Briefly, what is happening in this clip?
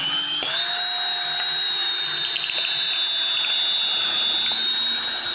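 Cordless drill driving a screw-type cone log splitter bit down into a log, splitting it: a steady high motor whine that sags in pitch several times as the cone bites under load and picks back up.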